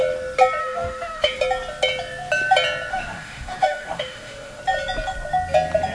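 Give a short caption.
Bells on cattle clanking and ringing continuously as the herd shifts about in a wooden corral.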